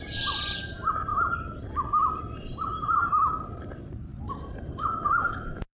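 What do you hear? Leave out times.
Birds chirping and calling in short repeated phrases over a steady high hiss and low outdoor background noise.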